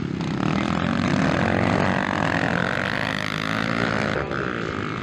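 Motocross dirt bike engine revving hard through a corner, getting louder about half a second in, climbing in pitch and easing off near the end.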